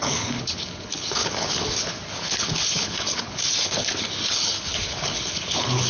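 Sheets of paper rustling and pages being leafed through at a podium microphone, a scatter of soft crinkles and small ticks.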